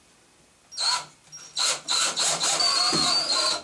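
Cordless drill driving a screw through a metal shower-door wall channel into a wall anchor: a short burst about a second in, then a longer pulsing run with a high whine from about two seconds on. The screw is run gently so as not to over-torque it and pull the anchor out.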